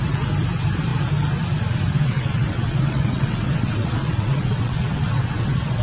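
A steady low rumble under an even hiss, with no break or change.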